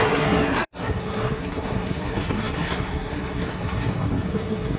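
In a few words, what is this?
wind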